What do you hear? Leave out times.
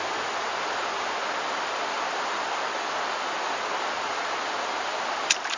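Steady rush of flowing creek water.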